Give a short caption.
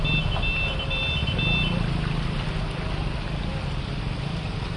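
Steady low rumble of motor scooters and a small truck running through the standing water of a flooded street.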